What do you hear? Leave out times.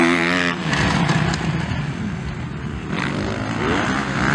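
Motocross dirt bike engines racing on the track, revving up and down repeatedly as the bikes accelerate, shift and pass.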